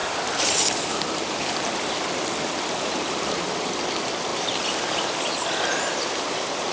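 Shallow river flowing: a faint, steady rush of running water.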